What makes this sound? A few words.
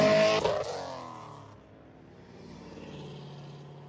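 car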